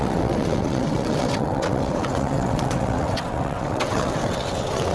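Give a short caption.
Skateboard wheels rolling over rough asphalt: a steady rolling noise, with sharp clicks here and there.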